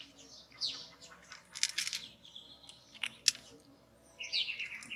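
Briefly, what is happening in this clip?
A kitten crunching dry kibble in short, sharp, irregular crunches.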